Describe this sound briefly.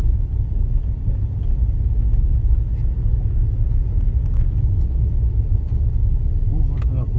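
A car driving on an unpaved dirt road: a steady low rumble of engine and tyres on the dirt.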